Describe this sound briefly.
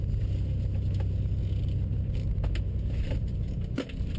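Turbocharged 4.0-litre V6 of a 2007 Ford Mustang with a dual exhaust, running at low speed with a steady low rumble.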